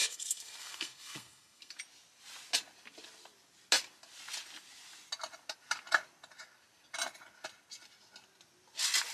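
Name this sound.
coffee grinder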